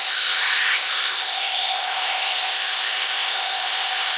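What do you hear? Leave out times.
Vacuum cleaner running with a steady motor whine over a rushing airflow noise, being pushed over the floor.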